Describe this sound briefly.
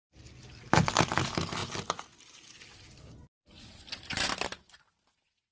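Car tyre rolling over and crushing small crunchy objects on concrete, such as plastic packaging and a plastic lid.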